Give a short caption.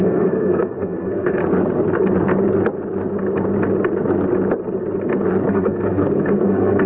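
Steady rumble and rattle of a bicycle rolling over sidewalk and pavement, picked up by a phone mounted on the bike's frame.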